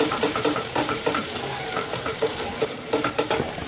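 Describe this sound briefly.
Bread-coated chicken and potato balls deep-frying in hot oil in a wok.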